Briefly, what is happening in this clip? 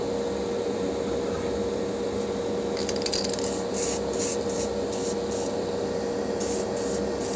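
Spray painting in a small hobby spray booth: the extraction fan runs with a steady hum under the hiss of paint spraying onto a die-cast car part.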